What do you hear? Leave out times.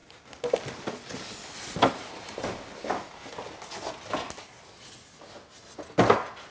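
Packaging being pulled off a boxed table saw: plastic wrap and cardboard rustling and crinkling, with irregular knocks and scrapes as the box and styrofoam end pieces are handled.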